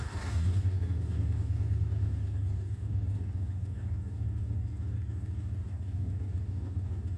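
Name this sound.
truck engine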